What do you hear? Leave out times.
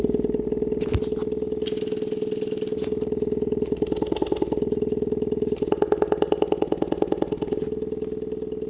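Bare external woofer wired to a JBL Charge 3's amplifier, playing a steady, buzzy bass tone.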